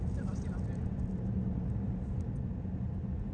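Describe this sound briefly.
Road and wind noise inside a Tesla Model X driving on a highway through a sandstorm: a steady low rumble with hiss that swells and fades.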